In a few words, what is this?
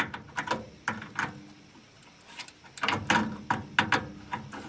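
screwdriver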